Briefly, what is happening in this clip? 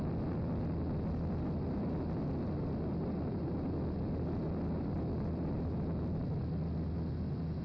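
Scheibe C-Falke motor glider in flight, heard from inside the cockpit.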